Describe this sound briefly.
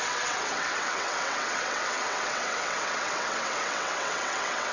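Riding lawn mower's small engine running steadily with its throttle set on the rabbit (fast) setting.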